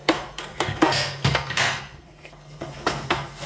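Casing of a Rollei P355 slide projector being worked loose by hand: a string of clicks, knocks and scrapes as the cover shifts against the chassis.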